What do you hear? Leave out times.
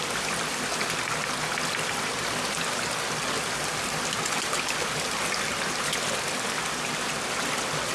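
Shallow stream running steadily over rocks.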